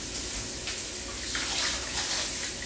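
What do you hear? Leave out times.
Beef short ribs searing in hot olive oil in a Dutch oven: a steady sizzling hiss with a few faint pops.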